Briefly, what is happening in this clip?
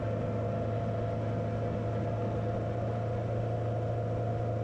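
Yamaha Tracer 900GT's inline three-cylinder engine running at a steady cruising speed, with wind noise over it.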